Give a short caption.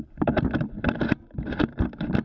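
Handling noise from an action camera mounted on a shotgun barrel as the gun is carried: steady rumbling with many irregular knocks and rubs.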